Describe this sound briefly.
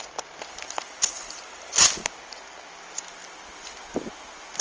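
Paper crinkling and being struck with a plastic toy.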